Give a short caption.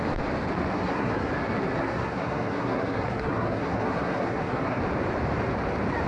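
A river in flood, muddy water rushing past in a steady, dense rush.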